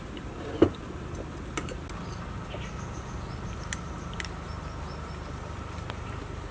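Chopsticks knocking against a ceramic soup bowl: one sharp click about half a second in, then a few lighter clicks spread through the rest, over a faint steady tone in the background.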